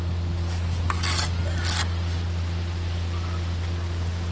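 Steel brick trowel scraping mortar on a freshly laid brick, two short scrapes about a second and two seconds in, over a steady low hum.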